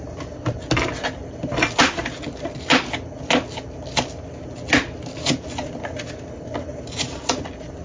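Knife knocking on a cutting board while apples are cut into small pieces: irregular sharp taps, roughly one a second.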